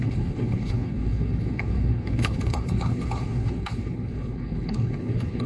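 Scattered light clicks and ticks of a hand screwdriver turning screws into the metal head plate of an oxygen-concentrator compressor, seating the new head seal, over a steady low hum.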